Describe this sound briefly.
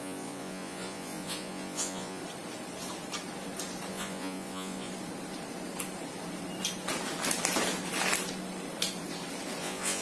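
Close-up eating sounds of fried fish and rice eaten by hand.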